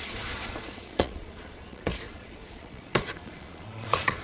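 Metal spoon knocking against a stainless steel mixing bowl about once a second while thick jalebi batter is stirred, with a pair of quick knocks near the end.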